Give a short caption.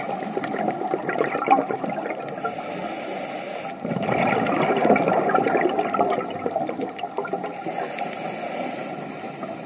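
Scuba diver breathing through a regulator underwater: a short hiss on each inhalation.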